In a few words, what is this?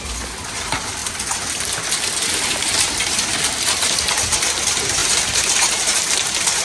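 rain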